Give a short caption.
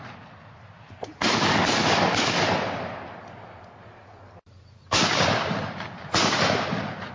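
Shotguns firing at ducks overhead: about seven shots in three quick bunches, each shot trailing off in a long echo across the open field.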